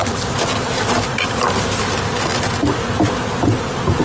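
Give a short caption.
Honey bees at an open hive humming steadily.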